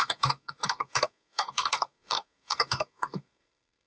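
Typing on a computer keyboard: a quick, uneven run of keystrokes that stops about three and a half seconds in.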